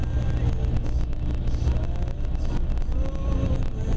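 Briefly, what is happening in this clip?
Car driving at highway speed, heard from inside the cabin: a steady low rumble of engine and tyre noise.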